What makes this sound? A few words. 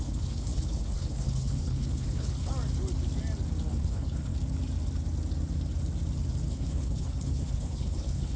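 boat engine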